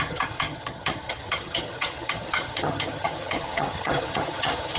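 A fork pricking a puff pastry base in a pie dish: quick, even taps, about four a second, over a steady background hiss.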